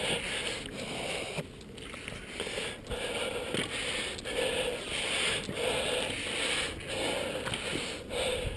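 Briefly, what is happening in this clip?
A climber's heavy breathing from exertion: a quick, steady rhythm of breaths in and out, close to the microphone.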